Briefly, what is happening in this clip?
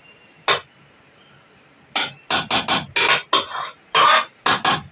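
Metal spoon clinking and scraping against a metal cooking pot while fluffing freshly cooked rice: a run of sharp knocks.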